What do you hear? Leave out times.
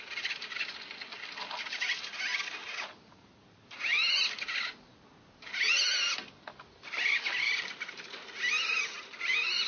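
Steering servo on an electric outboard motor whining as it swings the outboard back and forth under a pulse generator's control.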